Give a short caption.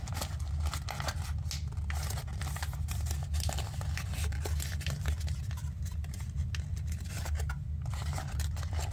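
Origami paper crackling and rustling as fingers fold and pinch its creases, with scattered small crisp clicks and a few sharper ones. A steady low hum runs underneath.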